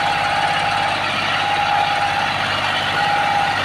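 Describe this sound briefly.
John Deere 5104 tractor's three-cylinder diesel engine running steadily under load as it strains on a rope to drag an overturned e-rickshaw cart, with a steady high whine above the engine note.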